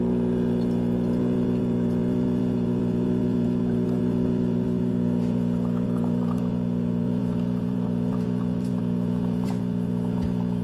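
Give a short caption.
Home espresso machine's pump humming steadily while it brews a double shot of espresso.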